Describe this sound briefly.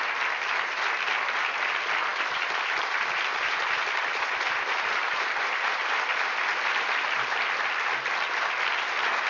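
Audience applauding, a loud, even, sustained clapping with no break.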